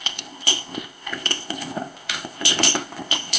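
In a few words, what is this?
ratchet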